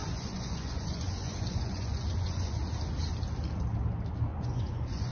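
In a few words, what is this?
water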